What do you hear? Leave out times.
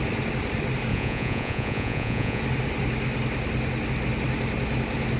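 Engine of a sand-unloading dredge pump running steadily with a constant low hum, under the even hiss of a high-pressure water jet from a hose spraying into sand.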